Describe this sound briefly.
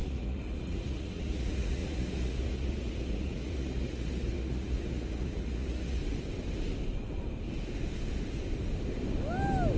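Steady wind rushing over an action camera's microphone in paraglider flight, a loud low rumble of airflow.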